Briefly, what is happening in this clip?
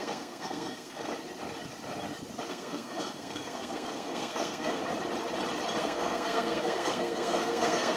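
Steam traction engine coming up the road and passing close, its rhythmic chuffing and mechanical clanking growing steadily louder as it nears.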